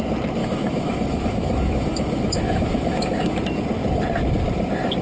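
Steady low rumble of wind and sea around a small open boat drifting at sea, with a few faint clicks.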